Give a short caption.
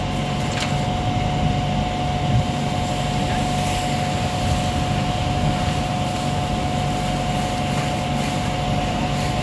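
A fire engine's pump engine runs steadily with an even hum, feeding the charged hose.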